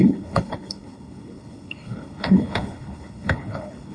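Light, irregular clicks and taps of a stylus on a pen tablet while writing by hand.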